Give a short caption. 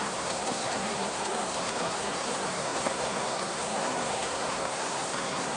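Heavy rain falling steadily on a paved parking lot: a dense, even hiss of drops.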